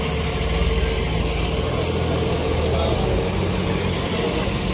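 Military cargo truck engine running steadily at low speed, a continuous low rumble.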